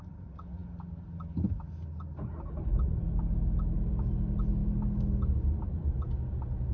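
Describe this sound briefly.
Car turn-signal indicator clicking at a regular pace over a low engine and road rumble while the car waits.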